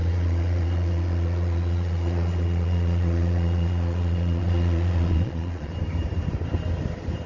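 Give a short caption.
A machine's engine or motor running with a steady, loud low hum.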